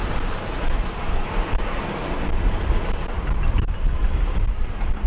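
Airbus A321 jet engines at takeoff thrust during the takeoff roll: a loud, steady roar, with gusty wind buffeting on the microphone.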